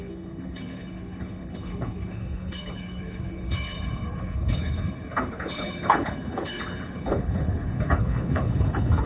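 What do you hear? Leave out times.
PCC streetcar rolling slowly over track crossings: its steel wheels clack over the joints and frogs.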